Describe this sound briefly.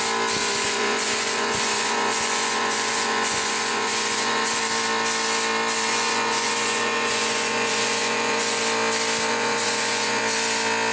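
Hopper spray gun hissing steadily as compressed air at about 90 psi blows textured stone-finish paint onto a wall, over the steady hum of a small 25-litre air compressor running.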